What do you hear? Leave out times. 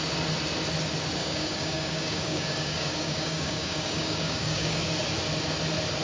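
Loaded iron-ore freight wagons rolling past: a steady rumble and hiss of steel wheels on the rails.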